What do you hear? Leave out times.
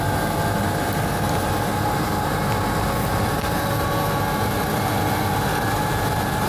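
Grundfos CR3-10 vertical multistage pump with permanent-magnet motor running alone with a steady whine over a low hum.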